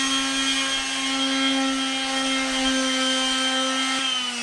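Electric sander running at a steady pitch on Baltic birch plywood cabinet dividers, then switched off about four seconds in, its whine falling as the motor spins down.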